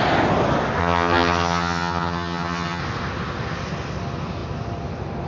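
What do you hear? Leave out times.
Cars passing close by on a wet highway.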